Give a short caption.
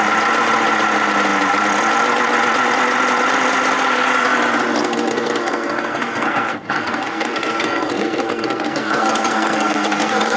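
Polaris XLT snowmobile's two-stroke engine running on the stand, with no cooler in its coolant loop for a heat test.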